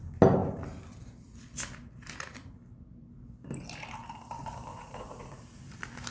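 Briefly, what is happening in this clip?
A few knocks and clinks of a cup and bottle handled on a table.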